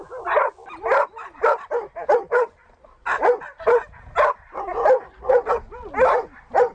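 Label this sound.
dog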